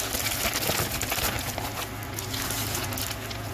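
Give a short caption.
Plastic LEGO Super Mario character-pack bag crinkling as it is torn open and handled, with small LEGO pieces clicking and rattling against a hard table as they are tipped out and pushed around. The crinkling comes in several louder bursts.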